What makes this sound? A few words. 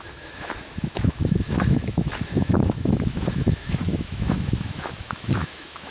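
footsteps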